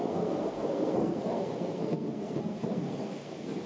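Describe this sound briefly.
Distant thunder.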